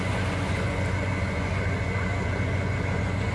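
Boat engine idling steadily: an even, low drone with a thin constant whine above it.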